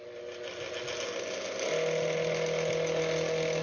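Old oscillating desk fan switched on, its electric motor spinning up over about two seconds to a steady hum. The owner suspects a stripped gear.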